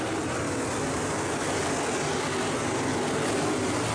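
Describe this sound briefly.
A field of dirt-track Modified race cars with V8 engines running at racing speed around the oval. Their engines blend into one loud, steady sound that holds without a break.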